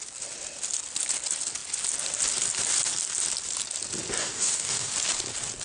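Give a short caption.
Continuous rustling and crinkling, with many small clicks and cracks, of willow poles and brush being handled while a hunting blind's frame is tied together.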